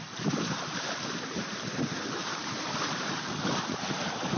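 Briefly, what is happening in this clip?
Wind buffeting the microphone over water rushing along a sailboat's bow as it moves, swelling and easing.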